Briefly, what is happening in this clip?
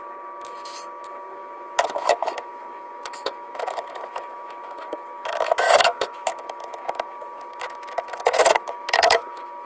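Scattered sharp clicks and knocks as a King Starboard cabinet door and its hinge hardware are handled and fitted against the cabinet frame, over a steady hum.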